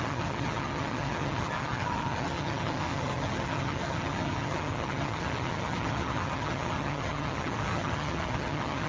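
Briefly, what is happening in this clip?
Intercity coach's diesel engine running close by: a loud, steady low drone.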